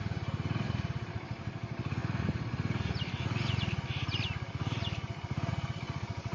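Motorcycle engine running at low speed, a steady rapid putter that dips and swells slightly as the rider eases the throttle. A few short high chirps come about halfway through.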